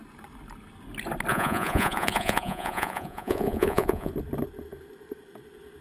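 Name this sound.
speargun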